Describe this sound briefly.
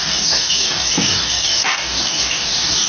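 Kitchen faucet running steadily into a sink while hands wash under the stream.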